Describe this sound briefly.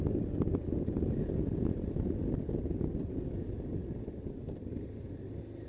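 Adventure motorcycle running at steady road speed, engine and wind heard together from the bike itself.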